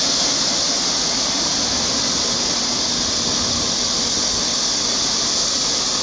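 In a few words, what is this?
hiss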